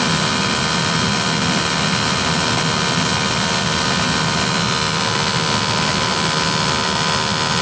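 Steady hum and hiss of a freshly installed gas-fired boiler running and heating up, its burner firing during a combustion test, getting a little louder about halfway through.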